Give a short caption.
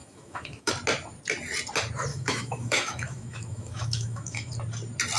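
Eating sounds: chopsticks clicking against a glass bowl of instant noodles, with noodle slurping and chewing between the clicks.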